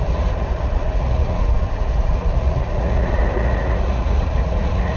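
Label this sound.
wind noise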